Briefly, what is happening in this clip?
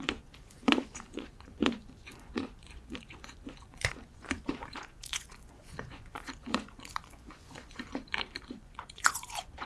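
Close-miked chewing of Godiva dark chocolate cheesecake: wet mouth clicks and smacks at an irregular pace.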